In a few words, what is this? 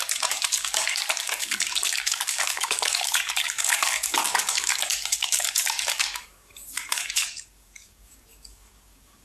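spray bottle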